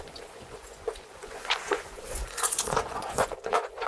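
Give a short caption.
Close-miked chewing of a mouthful of rice.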